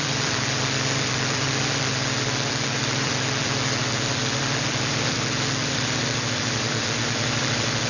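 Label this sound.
drone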